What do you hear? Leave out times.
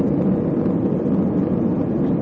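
Steady low drone of an Airbus A320 airliner in flight, heard from inside the cabin: engine and airflow noise, even and unchanging.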